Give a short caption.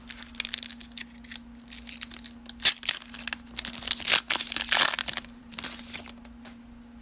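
Foil wrapper of a baseball card pack being torn open and crinkled in the hands.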